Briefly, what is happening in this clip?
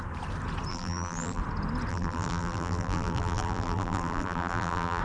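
Steady rushing wind noise on the microphone.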